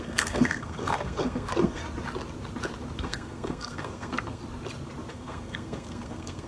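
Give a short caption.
Crunching of Takis rolled tortilla chips being bitten and chewed.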